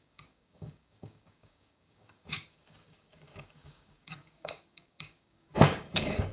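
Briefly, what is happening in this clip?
Knocks and small metallic clicks from the barrel and compression tube of a disassembled Gamo Shadow 1000 break-barrel air rifle being handled.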